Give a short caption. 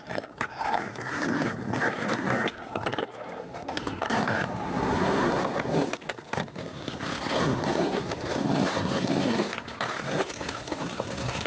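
Skateboard wheels rolling on rough asphalt, broken by repeated sharp clacks of the board: pops, landings, and the deck slapping the pavement.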